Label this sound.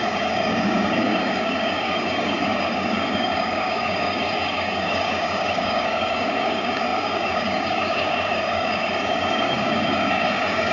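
diesel locomotive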